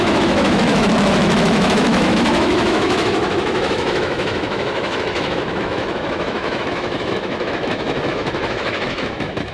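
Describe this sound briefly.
Steam locomotive hauling a train of coaches running past.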